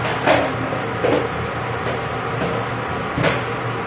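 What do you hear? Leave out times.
Knocks and clatter of kitchen work.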